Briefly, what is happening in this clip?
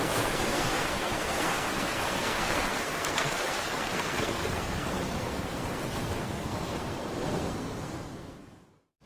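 Ocean surf rushing steadily, swelling and easing.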